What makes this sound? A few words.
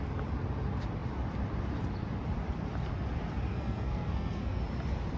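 traffic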